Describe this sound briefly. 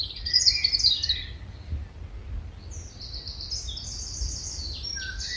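Songbirds singing in bursts of quick, high trilled phrases, with short pauses between the bursts.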